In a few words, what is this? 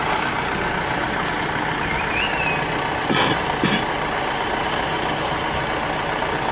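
jeep engine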